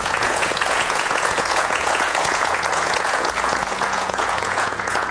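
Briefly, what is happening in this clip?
Crowd applauding.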